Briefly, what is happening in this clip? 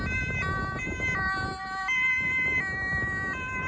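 Two-tone siren of a DAF fire-brigade water tanker as it drives past, its pitch stepping back and forth, with engine and road rumble underneath.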